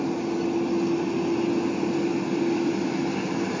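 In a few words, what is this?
truck engine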